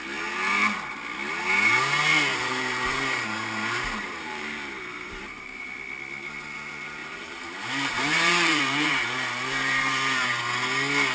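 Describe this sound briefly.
Yamaha Blaster's 200cc two-stroke single-cylinder engine revving up and down again and again under throttle while the ATV spins donuts in snow.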